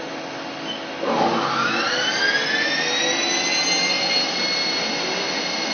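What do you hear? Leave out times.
3D printer running a print.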